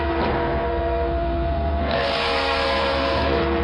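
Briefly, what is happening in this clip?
Norfolk Southern diesel freight locomotives approaching and passing close by, their horn sounding a steady held chord.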